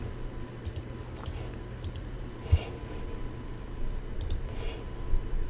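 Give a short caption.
Computer mouse clicks, faint and scattered at irregular intervals.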